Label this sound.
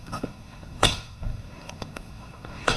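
knock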